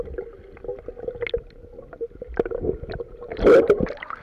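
Underwater sound picked up by a camera submerged in a swimming pool: muffled sloshing with small knocks, then a loud burst of bubbles near the end as a swimmer blows air out underwater.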